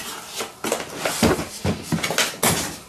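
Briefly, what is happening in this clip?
A cardboard box being handled and opened by hand.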